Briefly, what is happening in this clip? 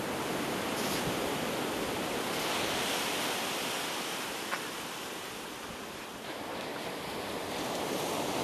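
Ocean surf breaking and washing in, a dense steady rush that swells and eases as waves roll through.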